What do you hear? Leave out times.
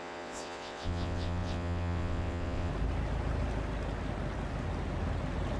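Steady, even hiss of water, like rain or a running stream.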